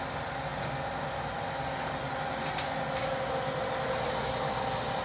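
Electric convection oven's fan running with a steady hum, preheated to 180 degrees, with a few light metallic clicks as a cake pan is set on its perforated tray.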